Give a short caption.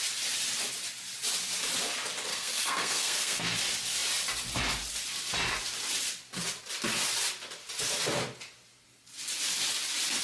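Hands unpacking a PC case: packaging rustling.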